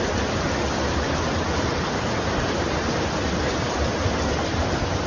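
Muddy floodwater rushing and churning past a concrete edge, a steady even rushing noise with no break.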